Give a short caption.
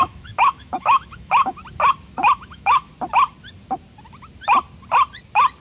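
White-breasted waterhen calling.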